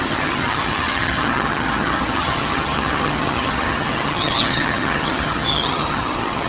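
Steady outdoor noise of distant road traffic, with wind rumbling on the microphone. Two faint high chirps are heard around the middle.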